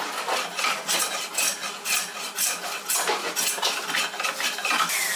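Handmade wooden hand plane shaving a board held in a vise: quick rasping strokes, two or three a second, as the blade cuts and shavings come off. Near the end the strokes stop and a steady hiss remains.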